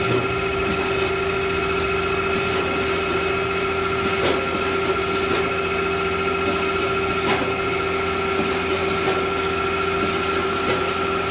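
Friction screw press running: its motor-driven flywheel and friction-disc drive give a steady machine hum with several clear, unchanging tones, and a few faint clicks now and then.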